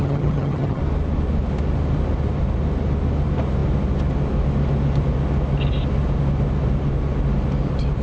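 Steady road noise inside a moving car: a constant low engine drone with tyre hiss on a wet road.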